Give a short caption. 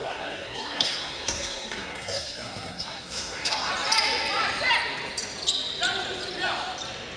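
A basketball bouncing on a hardwood gym floor during play, with players' voices calling out, echoing in a large gymnasium.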